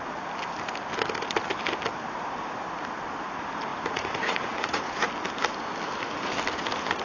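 Scattered crackles and clicks, like twigs and dry forest litter snapping as someone shifts their footing, over a steady background rush. The crackles come in a cluster about half a second in and again through the second half.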